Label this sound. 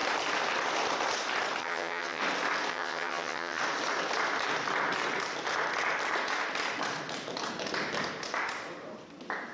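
audience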